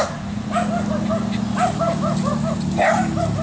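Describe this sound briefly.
Small dog yipping in quick runs of short, high-pitched yelps, with a few louder barks mixed in, excited at another dog across the fence.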